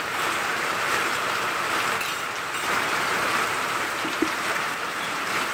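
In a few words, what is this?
rain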